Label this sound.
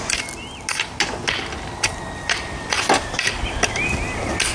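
hoe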